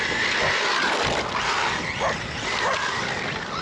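A dog yelping a few times in short rising calls, over a steady rushing noise.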